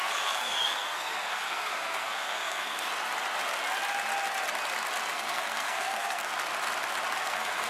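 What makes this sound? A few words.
applause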